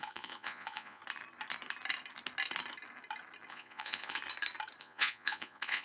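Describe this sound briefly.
Glass marbles rolling down a wooden marble run.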